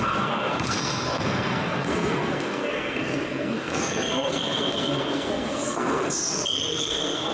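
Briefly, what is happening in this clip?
Indoor basketball game play in a gym hall: a basketball bouncing on the court, sneakers squeaking, and players calling out.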